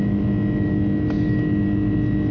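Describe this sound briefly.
Steady jet engine and airflow noise inside the cabin of a Boeing 747-400 climbing after takeoff, a loud even rumble with a low hum and a thin high whine running through it.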